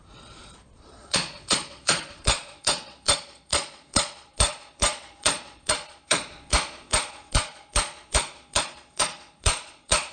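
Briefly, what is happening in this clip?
Ball-peen hammer striking the steel yoke of a Jeep driveshaft clamped in a vise, knocking out the bearing caps of a worn U-joint: sharp, ringing metal blows.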